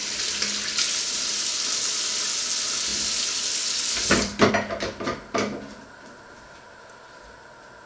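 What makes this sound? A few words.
water tap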